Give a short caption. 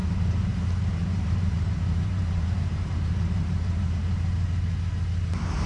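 A vehicle engine running steadily with a low drone.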